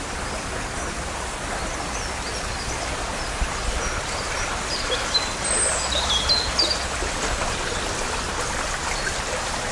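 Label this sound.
river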